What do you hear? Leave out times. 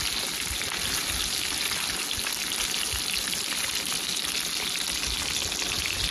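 Fish frying in hot oil.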